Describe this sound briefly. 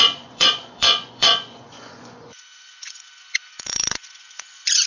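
Hammer striking the handle of a screwdriver wedged into a motorcycle handlebar brake lock to pry it open.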